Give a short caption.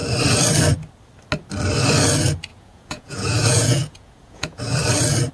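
M4 steel blade of a Spyderco Para Military 2 tanto drawn across a wet sharpening stone in single strokes while its edge is sharpened.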